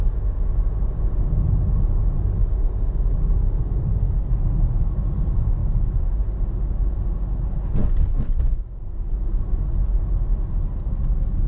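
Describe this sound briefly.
In-cabin sound of a DS7 Crossback 2.0 BlueHDi 180 four-cylinder turbodiesel cruising at town speed: a steady low engine drone mixed with tyre and road rumble.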